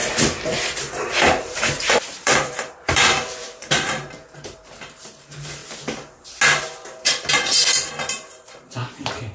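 Old bicycle tyre being worked off the rim by hand: the rubber bead scraping, snapping and knocking against the rim edge in a series of irregular sharp scrapes and clacks, with quieter pauses between them.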